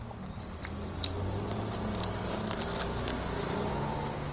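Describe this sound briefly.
Close-up eating sounds: irregular crisp clicks and crackles of grilled prawn shells being handled and bitten, over a steady low hum.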